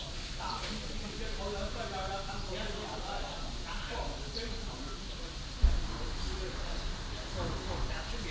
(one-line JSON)
{"title": "福星宮, Pingzhen Dist. - In the square of the temple", "date": "2017-07-28 09:30:00", "description": "In the square of the temple, Cicada cry, birds sound, traffic sound, Old man, The weather is very hot", "latitude": "24.91", "longitude": "121.21", "altitude": "169", "timezone": "Asia/Taipei"}